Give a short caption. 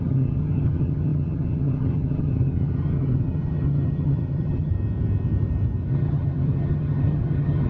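Boeing 737-900ER cabin noise in climb: its CFM56-7B turbofan engines running steadily at climb power, heard from a window seat over the wing, with a thin high whine over a deep steady rush.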